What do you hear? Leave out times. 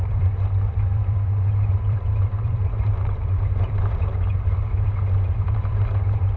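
Off-road vehicle driving up a gravel dirt road, heard from inside the cabin: engine and tyres make a steady low rumble.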